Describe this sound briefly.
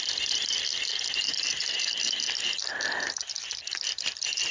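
Wooden comb drawn repeatedly through long hair, giving a dense, fast crackle of fine ticks.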